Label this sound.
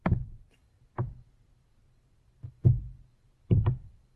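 taps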